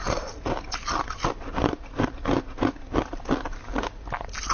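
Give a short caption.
Close-miked biting and chewing of ice with pomegranate seeds frozen in it: a dense, continuous run of crackly crunches as the ice breaks between the teeth.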